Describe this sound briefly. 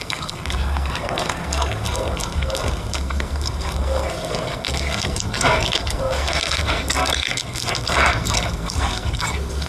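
Dog gnawing and biting on a raw turkey leg held in a hand.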